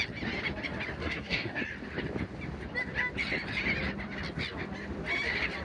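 A flock of gulls calling over and over, short harsh cries overlapping one another throughout, over a low steady rumble.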